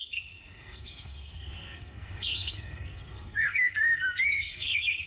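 Several songbirds singing and calling over one another: held whistled notes, quick down-slurred chirps and high trills, growing busier after a couple of seconds.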